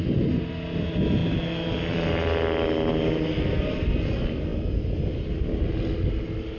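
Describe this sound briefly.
Electric Align T-Rex 550E radio-controlled helicopter in flight, its motor and rotors whining and buzzing steadily, with pitch and loudness rising and falling as it manoeuvres and passes.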